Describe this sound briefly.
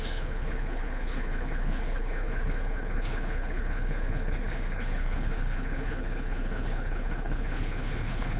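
Mercedes-Benz Citaro city bus engine running at a standstill.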